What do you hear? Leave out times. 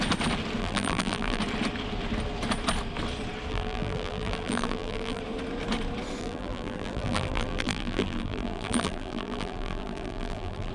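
Electric mountain bike being ridden on a rough dirt trail.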